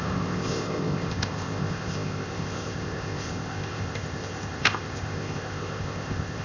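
Steady low mechanical hum, with two sharp little clicks about one and a half and five seconds in from a tempered-glass screen protector being handled and peeled over a phone.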